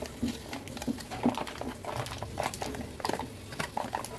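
Crimped aluminium foil lid crinkling and crackling as it is handled and peeled back off a bowl: a quick, irregular run of sharp crackles.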